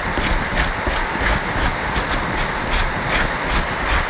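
Kitchen knife chopping moringa pods on a wooden cutting board, about three cuts a second, over a loud steady hiss: distortion the uploader puts down to a pacemaker near the microphone.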